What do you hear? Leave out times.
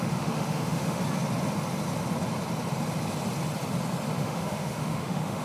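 Hot-air balloon's propane burner firing: a continuous steady roar that holds without a break.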